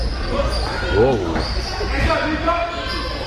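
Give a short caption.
Youth basketball game in a gym hall: a basketball bouncing and sneakers squeaking on the court, under shouts and chatter from players and spectators that echo in the hall.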